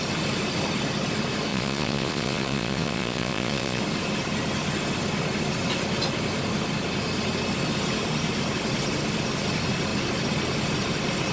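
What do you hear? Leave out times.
Truck diesel engine idling, a steady low hum heard from inside the cab.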